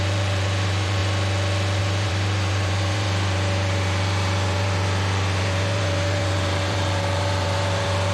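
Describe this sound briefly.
Engine of a Rayco Super RG50 stump grinder running steadily with an even, unchanging drone while the machine drives across the mulch.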